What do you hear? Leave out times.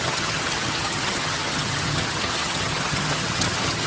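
Steady, dense rain with scattered sharp pops and crackles from a log fire mixed in, a dozen or so through the stretch.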